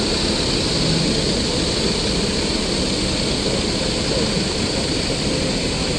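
Military trucks driving slowly past, their engines running steadily, over a continuous high hiss.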